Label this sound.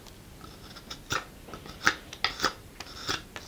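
knife carving wood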